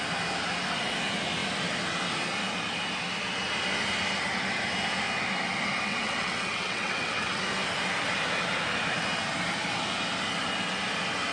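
Ruby 1050 W electric leaf blower-vacuum running steadily in vacuum (suction) mode: a continuous rush of air with a steady motor whine.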